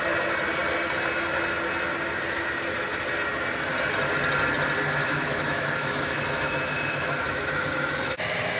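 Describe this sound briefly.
Heavytech 6N40 DSV mini rice mill with de-stoner and vibrator, driven by a 3 hp electric motor through belts and pulleys, running steadily as a mix of motor hum, belt and roller noise, and vibrating-screen rattle.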